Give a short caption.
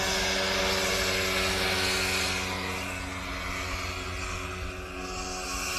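Large electric RC model helicopter, a 1:7 scale AgustaWestland AW139, flying past.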